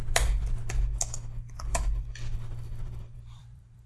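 Typing on a computer keyboard: a run of separate keystrokes over about three seconds, then a few faint clicks near the end, over a steady low hum.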